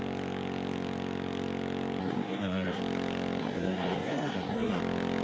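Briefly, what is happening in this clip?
Pulling garden tractor's engine under load as it drags a weight-transfer sled down the track.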